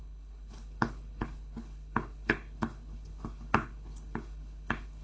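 Wooden spoon stirring thick tartar sauce in a ceramic bowl, knocking against the bowl: about a dozen sharp clicks, two or three a second, starting about half a second in.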